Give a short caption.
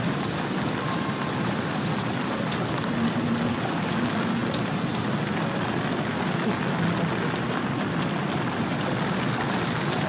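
Steady rain falling on wet paved ground, with a few faint clicks.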